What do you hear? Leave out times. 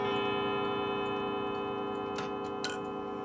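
Chiming bracket clock playing its chime: a slow sequence of bell-like notes, each ringing on and overlapping the next, with the movement ticking underneath.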